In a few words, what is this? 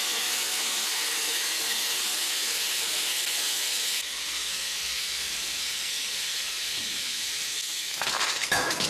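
Rube Goldberg machine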